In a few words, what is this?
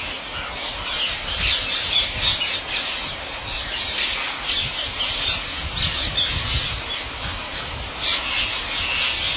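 parakeet flock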